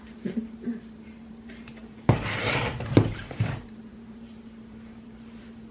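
A cardboard box being moved and set down: a scraping rustle with two or three thumps, lasting about a second and a half from a little over two seconds in, over a steady low hum.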